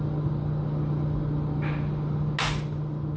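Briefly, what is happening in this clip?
A steady low hum, with a piece of chicken being rolled in flour in a glass bowl.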